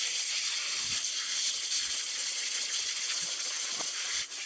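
Garden-hose spray nozzle jetting water onto a plastic tarp: a steady loud hiss of spray, dipping briefly near the end.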